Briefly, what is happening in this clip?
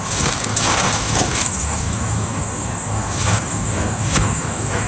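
A dog moving about on grass, panting quietly, with soft rustles and a few light clicks.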